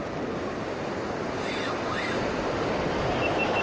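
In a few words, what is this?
ocean surf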